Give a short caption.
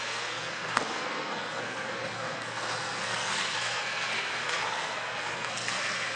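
Ice hockey play: skates scraping across the ice in a steady hiss.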